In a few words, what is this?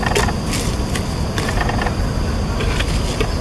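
firewood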